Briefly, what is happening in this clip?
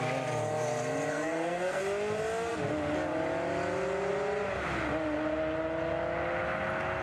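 Ferrari 360 V8 engines accelerating hard, the pitch climbing and falling back at each upshift.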